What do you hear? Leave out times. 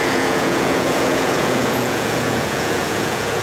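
A motor vehicle's engine running close by, a steady low hum that slowly fades away.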